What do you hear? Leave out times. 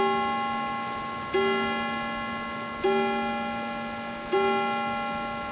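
German mantel clock of about 1900–1910 striking eight o'clock.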